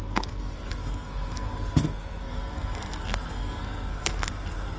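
Hands peeling and picking built-up tar off the edge of a painted corrugated metal roof panel: a few short sharp clicks and scrapes, the loudest about one and a half seconds in and near the end, over a steady low rumble.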